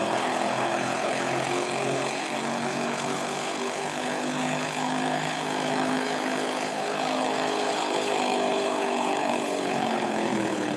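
Square-body pickup truck's engine held at high revs under full throttle while dragging a weight-transfer pulling sled. The pitch falls away near the end as the throttle comes off at the end of the pass.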